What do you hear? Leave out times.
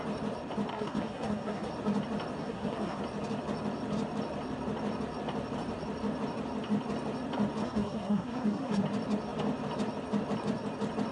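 Metal lathe running steadily with a thread tap spinning in its chuck, hobbing teeth into a gear blank that turns against it on the toolpost: a continuous machine hum with a fast, even rattle of metal cutting and gearing.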